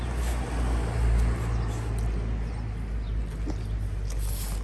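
Wind rumbling on the microphone, swelling and easing in gusts, with a few faint clicks and a short scrape near the end.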